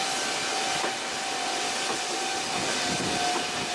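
Passenger coaches of a steam-hauled train rolling past, a steady rushing noise with a few faint clicks. A single steady high tone is held over it.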